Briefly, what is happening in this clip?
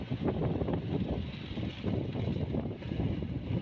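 Wind buffeting the microphone: a loud, gusty low rumble that swells and dips unevenly.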